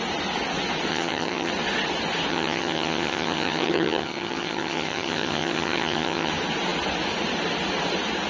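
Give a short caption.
Shallow stream water running steadily over rocks, with a few brief louder sounds from hands working in the muddy water.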